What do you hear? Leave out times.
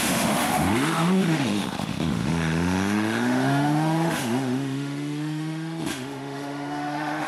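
Mitsubishi Lancer Evolution rally car driven hard on a closed stage. Its engine note climbs and drops over and over as it accelerates, shifts gear and lifts off through several passes.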